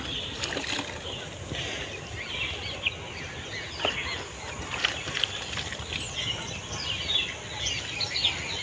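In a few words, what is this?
birds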